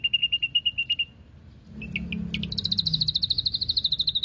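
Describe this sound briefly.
Ashy drongo singing.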